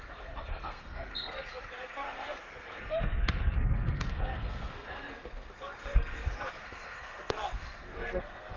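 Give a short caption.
Football being kicked on artificial turf.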